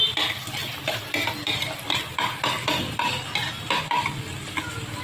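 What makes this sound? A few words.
frying batter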